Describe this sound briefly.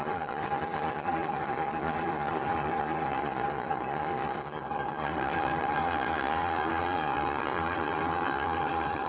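Puffed corn snack food extruder running: a loud, steady mechanical drone with a constant high whine held throughout.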